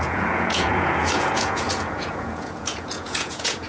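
A tarot deck being shuffled by hand: a faint rustle of cards with light clicks, fading away in the second half.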